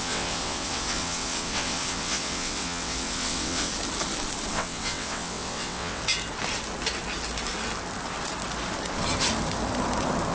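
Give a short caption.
Egg and shredded-ham patties sizzling steadily on a flat-top steel griddle, with a few sharp clicks and scrapes of a slotted metal spatula.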